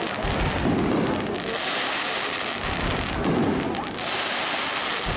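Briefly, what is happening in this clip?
Aerial firework shells bursting overhead in quick succession.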